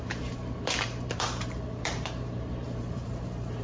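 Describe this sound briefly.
Several sharp clicks and taps from a plastic spice container being handled over the cooking pots.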